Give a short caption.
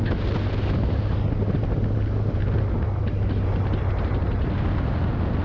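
Vehicle engine running at a steady low drone while under way, with heavy wind noise buffeting the microphone.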